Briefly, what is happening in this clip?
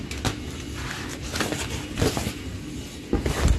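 Handling noise from vinyl inflatable toys being moved about: scattered crinkles and knocks.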